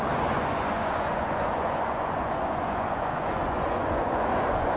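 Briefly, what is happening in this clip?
Motorway traffic passing at speed: a steady roar of tyres on the road with the drone of lorry engines underneath.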